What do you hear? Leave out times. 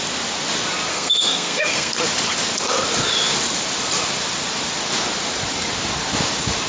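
Steady outdoor background hiss with scattered faint clicks and a few brief high chirps, and a voice heard faintly now and then.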